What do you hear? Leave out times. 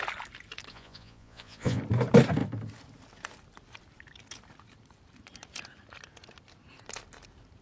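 Hands squelching and splashing through wet mud and shallow water among dead twigs while feeling for snails.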